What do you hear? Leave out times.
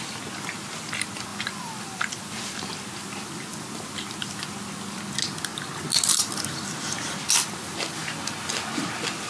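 Close-up biting, crunching and chewing of nacho chips: irregular sharp crunches.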